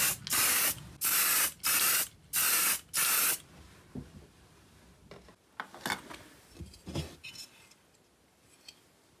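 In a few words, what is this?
spray can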